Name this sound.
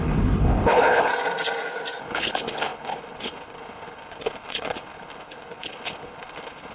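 metal tube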